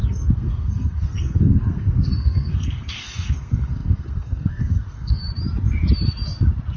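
Several birds chirping with short, high whistled notes, with two longer harsh calls, one about three seconds in and one near the end, over a loud, uneven low rumble.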